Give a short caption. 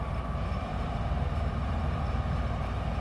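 Sugarcane harvester running as it cuts through standing cane: a steady engine drone with a steady whine above it, growing gradually louder as the machine comes closer.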